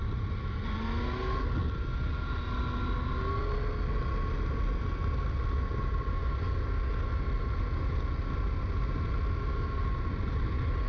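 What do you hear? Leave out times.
Motorcycle riding at speed, heard from a camera on the bike and played back at double speed: a steady low rush of wind and engine.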